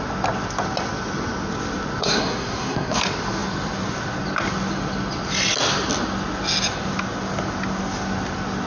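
Small clicks and knocks of a Danfoss KP15 pressure switch's cover and screws being handled and lifted off with a screwdriver: light ticks, then two sharper knocks about two and five and a half seconds in. A faint steady hum sits underneath.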